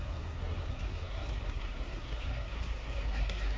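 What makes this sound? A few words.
tractor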